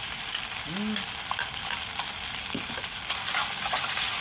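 Food sizzling in a frying pan on a portable gas stove, with a steady hiss, while a metal spatula stirs it, clinking and scraping against the pan in a series of sharp ticks. There is a brief squeak about a second in.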